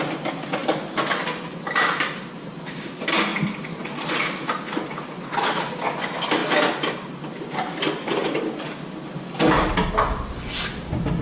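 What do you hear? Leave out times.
Kitchen clatter.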